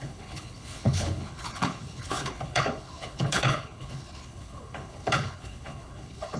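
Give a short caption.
A string of about seven sharp clicks and knocks, spaced irregularly, from a hand tool working a small squeeze-type clamp on the BMW S85 V10's plastic intake plenum.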